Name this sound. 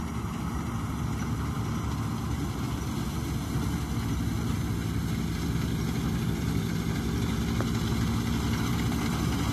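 combine harvester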